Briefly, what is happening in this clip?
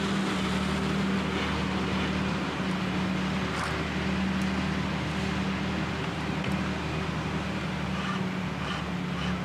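An engine running steadily.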